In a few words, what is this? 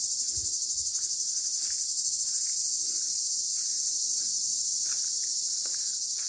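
cicada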